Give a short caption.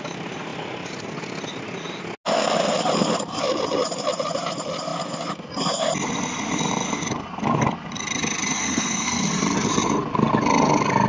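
Wood lathe spinning a wooden goblet while a hand-held chisel cuts it, in uneven scraping bursts with a thin high whine at times.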